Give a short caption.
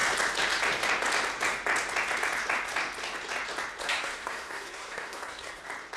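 Audience applauding.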